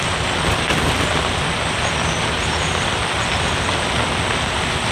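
Steady rain falling on and around a fabric canopy tent, an even hiss with a faint tap about a second in.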